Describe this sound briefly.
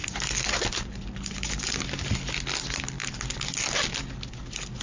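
Trading-card pack wrappers being torn open and crinkled by hand, one pack after another: a continuous run of irregular crackling rips and rustles.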